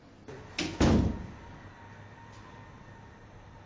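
An office door is pulled shut. The latch clicks and the door closes with a heavy thud about a second in.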